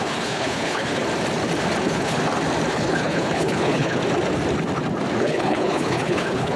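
Miniature passenger train running along its track, heard from one of its open cars: a steady rumble and clatter of wheels on the rails.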